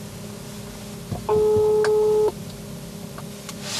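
Phone ringback tone heard over a smartphone's loudspeaker: one steady beep lasting about a second, midway through. It signals that the call has gone through and the called phone is ringing.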